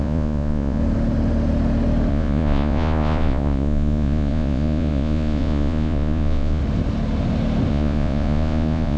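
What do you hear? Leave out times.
BMW R 1250 GS flat-twin boxer engine running at road speed under heavy wind noise on a helmet-mounted action-camera microphone.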